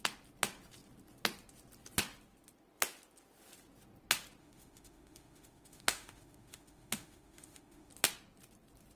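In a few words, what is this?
bubble wrap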